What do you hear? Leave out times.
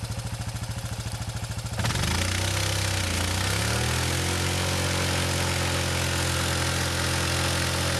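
ATV engine running under throttle while the quad sits bogged in a mud hole.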